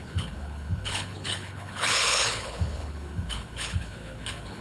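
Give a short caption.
Small electric radio-controlled monster truck, a Traxxas 1/16 Mini E-Revo, driving around on a hard floor.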